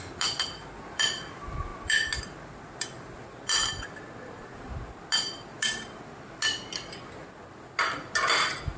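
Metal spoon clinking and scraping against glassware while mango pieces are scooped out of a glass bowl: about a dozen sharp ringing taps at irregular intervals.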